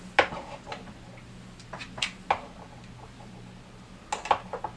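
Light plastic clicks and taps of game cartridges and cases being moved about on a shelf: one about half a second in, a few around the middle and a quick cluster near the end. A faint low hum runs underneath.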